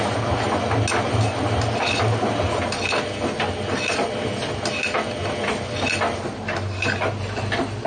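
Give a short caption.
Three LG front-loading washing machines mid-wash: the drum motors hum and the wet laundry churns, with frequent small clicks and knocks as the load tumbles.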